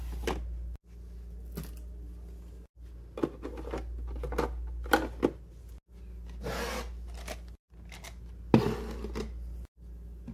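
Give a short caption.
Makeup products and clear plastic organiser drawers being handled: small plastic clicks, taps and scrapes as tubes and compacts are picked up and set down and drawers slide.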